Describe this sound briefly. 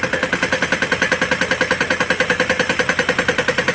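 Heavy diesel engine of a truck or excavator running steadily with a fast even pulse.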